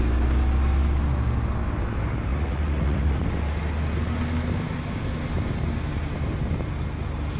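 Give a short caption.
Car engines running at speed with road and wind noise, picked up by a camera mounted on the outside of a moving car.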